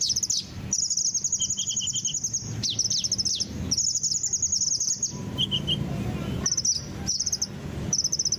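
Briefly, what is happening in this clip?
Sunbirds (Indonesian 'kolibri') calling.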